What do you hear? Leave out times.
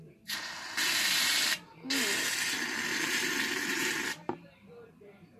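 Aerosol can of shaving cream spraying foam in three long hisses, each starting and stopping suddenly.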